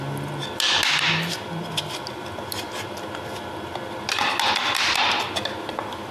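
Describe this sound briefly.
Water sloshing as thin wooden strips are swished about in a plastic tub, soaking them for bending.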